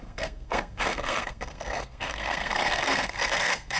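Scissors cutting through a sheet of printed paper: a few short snips, then a longer, louder cut in the second half.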